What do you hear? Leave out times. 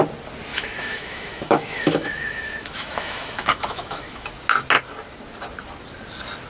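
Irregular clicks and light knocks of small plastic air-pump parts being handled and set down on a table.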